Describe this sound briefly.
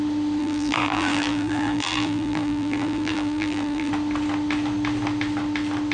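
A steady one-pitched hum throughout.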